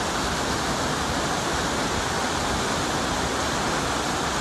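Fast mountain stream rushing and splashing over rocks in small rapids, a steady, unbroken rush of water.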